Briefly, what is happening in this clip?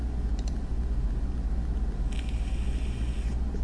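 Steady low background rumble on the microphone.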